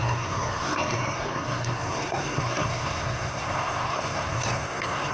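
Repaired UPS inverter running on charge with a low steady hum, while a clamp meter and the unit's plastic front panel are handled: a few small sharp clicks and taps, about one a second apart, the loudest a little past halfway.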